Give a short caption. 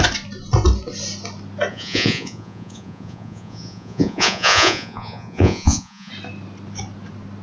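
Cardboard keyboard box being handled and turned over on a desk mat: irregular knocks, taps and short rustling scrapes.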